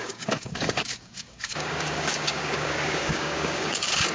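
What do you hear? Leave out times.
Wire-feed welder arcing on steel square tubing in short, irregular crackling bursts, stopping and restarting as a string of tack and stitch welds is laid down.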